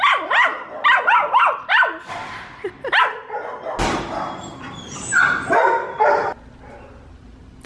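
Small dog barking over and over in sharp, high yips, about three a second. After a short break it barks again in a loud cluster, then it goes quieter, with a few light clicks near the end.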